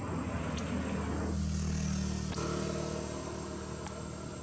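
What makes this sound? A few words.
vehicle engine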